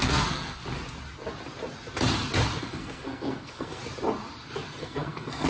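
Boxing gloves landing punches in sparring, a series of sharp smacks. There is a quick pair at the start, another pair about one and a half seconds in and the loudest single hit near the end, with fainter knocks between.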